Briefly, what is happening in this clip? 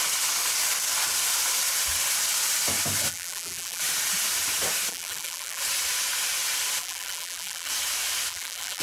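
Small arepas cooking in a pan with a little water added, sizzling and hissing as the water steams off.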